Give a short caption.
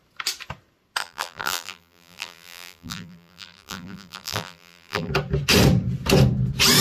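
Cordless driver running in two bursts.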